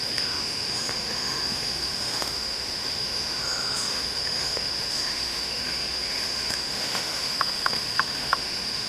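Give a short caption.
A steady, high-pitched insect chorus, one unbroken tone throughout.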